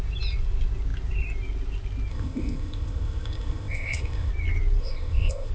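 Small birds chirping in short, scattered calls over a steady low rumble.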